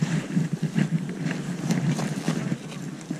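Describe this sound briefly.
Wind buffeting the microphone over rustling dry stubble, with a few sharp knocks as a plug of turf is dug out with a hand digging tool over a detector signal.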